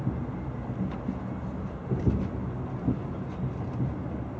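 Fireworks display: several dull booms from launching and bursting shells over a steady low rumble.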